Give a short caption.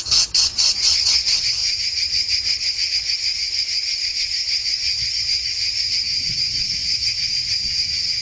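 Insects chirring.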